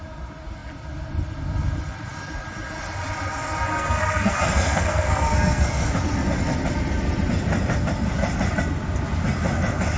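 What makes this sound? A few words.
freight train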